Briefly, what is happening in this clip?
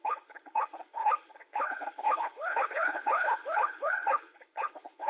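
White-breasted waterhen calling.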